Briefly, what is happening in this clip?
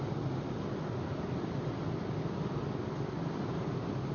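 Steady rumble of road traffic noise, even throughout with no distinct events.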